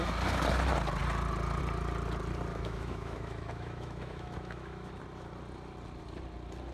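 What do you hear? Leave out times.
Yamaha motorcycle engine running at low speed over rough ground.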